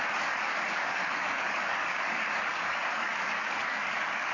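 Audience applauding, a steady, dense wash of clapping.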